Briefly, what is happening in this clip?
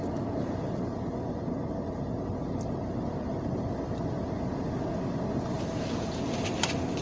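Steady low hum of a car's interior with the engine or blower running.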